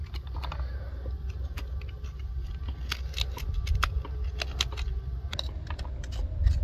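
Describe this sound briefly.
Small knife cutting and scraping the core out of a raw quince: an irregular run of crisp little clicks and snicks.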